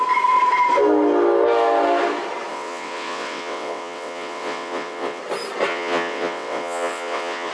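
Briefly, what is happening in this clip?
Amtrak Cascades passenger train passing close, its wheels clacking and rattling over the rails.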